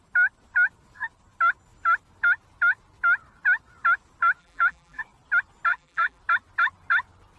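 Turkey yelping: a long run of about twenty short yelps, evenly spaced at nearly three a second, loudest near the end.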